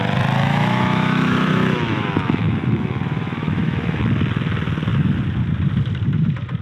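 Predator 212 single-cylinder four-stroke engine of a DIY paramotor, driving a 36x12 propeller. Its pitch rises over the first two seconds, then drops sharply as it is throttled back, and it runs on low and uneven before fading near the end.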